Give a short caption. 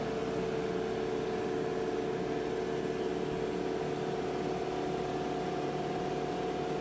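Ice-plant machinery running: a large industrial electric motor turning a belt drive behind a mesh guard, giving a loud, unchanging machine hum with two steady pitched tones.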